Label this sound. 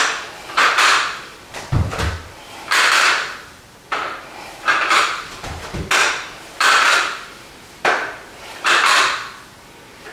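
dumbbell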